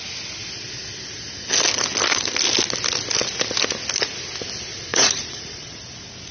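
Dry fallen leaves crackling and rustling in a quick flurry of crisp rustles from about one and a half to four seconds in, then one more short rustle a second later, as something moves across the leaf litter.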